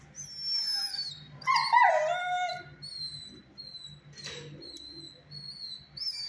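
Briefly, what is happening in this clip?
Dog whining and whimpering in high, downward-gliding cries.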